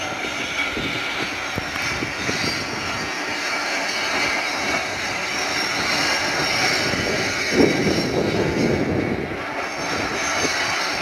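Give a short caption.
Two coupled diesel locomotives running light, their engines giving a steady drone with an uneven rumble over it.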